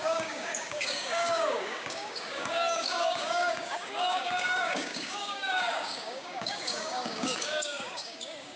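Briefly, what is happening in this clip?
Basketball dribbled and bouncing on a hardwood gym floor during play, with people's voices calling out throughout, echoing in a large gym.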